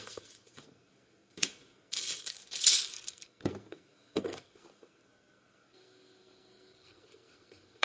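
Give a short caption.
A keyboard being unboxed: the box lid and a clear plastic dust cover are handled, with knocks and plastic crinkling.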